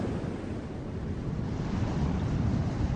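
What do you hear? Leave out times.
Sea waves breaking on a shore.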